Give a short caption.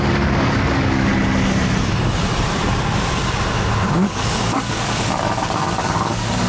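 Corvette V8 engines at full throttle in a roll race. The pitch climbs through the gears.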